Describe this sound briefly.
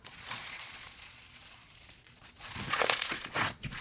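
Micro-bead floam, slime packed with tiny foam beads, being squished, stretched and pulled apart by hand. It crackles in irregular bursts with short pauses between.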